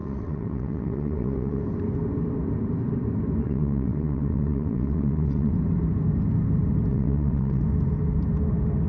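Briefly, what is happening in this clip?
Cabin noise of a Boeing 737 MAX 9 taxiing: its CFM LEAP-1B engines running near idle with a steady hum and a held tone, over the rumble of the rolling aircraft.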